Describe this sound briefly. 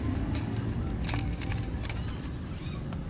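Scattered light clicks and rustles of hands handling wires against the plastic body of a mixer grinder, over a low steady background rumble.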